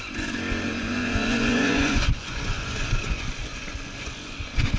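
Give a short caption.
KTM EXC enduro motorcycle engine being ridden hard off-road, revving up and dropping back over and over, with frequent knocks and rattles from the bike on rough ground.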